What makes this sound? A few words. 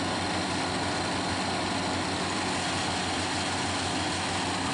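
wood chipper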